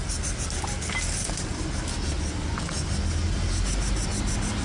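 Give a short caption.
A stray cat chewing and licking food off a plastic plate: quick runs of small, crisp clicks and scrapes. A steady low rumble runs underneath.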